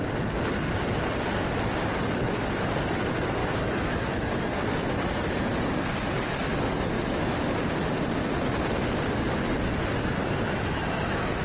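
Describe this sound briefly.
Radio-controlled model Transall C-160 in flight, heard from a camera on its wing: a steady rush of airflow and propeller noise with a thin high motor whine that jumps in pitch several times as the throttle changes.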